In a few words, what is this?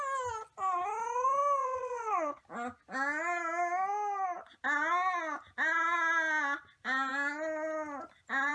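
puppy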